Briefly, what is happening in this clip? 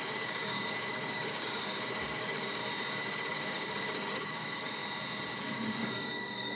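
Metal lathe running and turning a metal eccentric with a cutting tool, a steady machine whine with a high fixed tone.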